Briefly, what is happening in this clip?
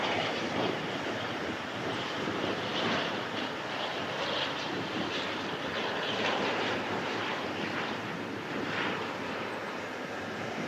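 Boeing 777's twin GE90 turbofan engines running at low thrust as the jet taxis slowly past close by.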